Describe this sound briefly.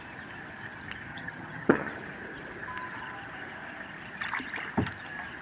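Small fishing boat on open water.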